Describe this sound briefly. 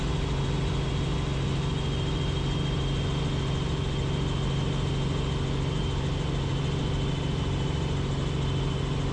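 Helicopter in flight: a steady low engine and rotor drone, with a thin high whine that slowly drifts a little lower in pitch.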